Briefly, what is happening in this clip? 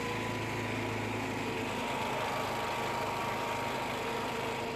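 Old John Deere riding lawn tractor's engine running steadily under way.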